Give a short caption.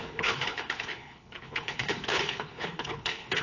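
Electrical wires and plastic push-in connectors being stuffed into a sheet-metal junction box: an irregular run of clicks, taps and scrapes of wire and plastic against the metal.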